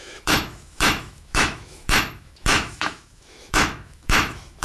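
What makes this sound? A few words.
hammer on anvil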